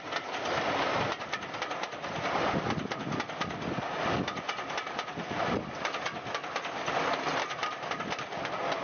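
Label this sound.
steam train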